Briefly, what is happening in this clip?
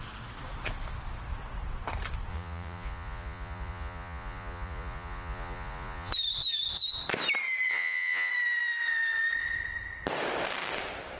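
Salute firework rocket in flight: a loud, wavering high whistle that settles into one steady, slowly sinking tone.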